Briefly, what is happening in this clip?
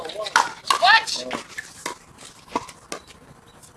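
Pickleball paddles striking the hard plastic ball in a rally.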